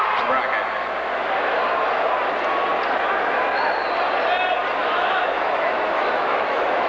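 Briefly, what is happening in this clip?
Crowd chatter in a large arena: many voices talking at once in a steady murmur.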